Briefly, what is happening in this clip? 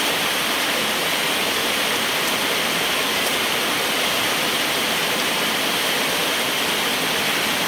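Floodwater rushing through a corrugated metal culvert pipe, a steady loud rush of water churning around a person's legs.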